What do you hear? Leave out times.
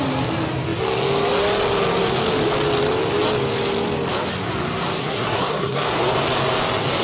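Several demolition derby cars' engines revving and running together, their pitch rising and falling, over a steady din.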